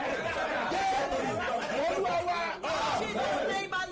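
Several voices shouting aloud at once, overlapping and loud, as in fervent group prayer.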